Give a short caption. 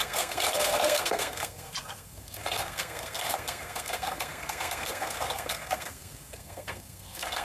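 Domestic electric sewing machine stitching through several layers of cotton and flannel, running in three short bursts with brief stops between them.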